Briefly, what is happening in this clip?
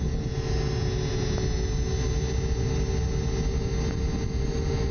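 Small camera drone's electric motors and propellers whining steadily, heard from on board with a low rumble underneath.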